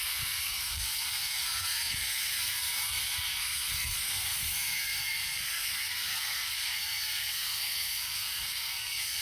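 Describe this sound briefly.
Steady high-pitched droning and rasping of insects in the forest canopy, with a low rumble underneath and a few soft knocks.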